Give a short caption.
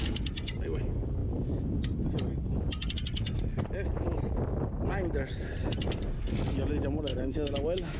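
Ratchet load binders being worked on tie-down chains: many short metal clicks and chain clinks over a steady low rumble.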